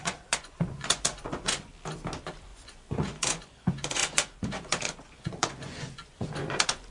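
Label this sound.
footsteps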